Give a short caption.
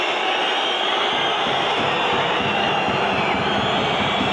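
Large football crowd in a stadium stand: a steady, loud wall of massed supporters' voices with no single voice standing out.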